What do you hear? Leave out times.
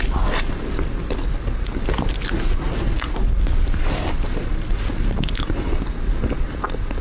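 Close-up eating sounds of a person eating soft whipped-cream sponge cake from a spoon: irregular wet mouth clicks and smacks while chewing.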